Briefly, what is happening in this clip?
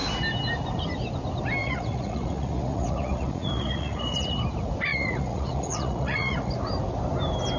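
Many birds calling and chirping in short, scattered notes over a faint steady background hiss.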